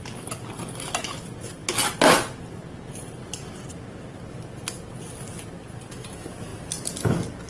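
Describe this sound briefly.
A small dog pawing and nosing at a tin can and a cardboard box on a glass tabletop: scattered light scrapes and taps, about five of them short and sharp, with quiet gaps between.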